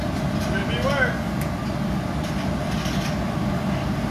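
Steady low roar of a gas-fired glory hole (glassblowing reheating furnace) as a piece on a blowpipe is held in it to reheat, with a brief faint voice about a second in.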